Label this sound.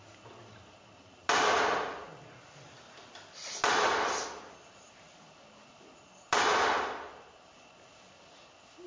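chant, hammer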